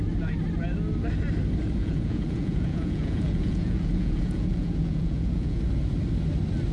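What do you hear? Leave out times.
Airliner cabin noise on the ground at night: a steady, loud low rumble of the engines and the plane rolling, heard from inside the cabin.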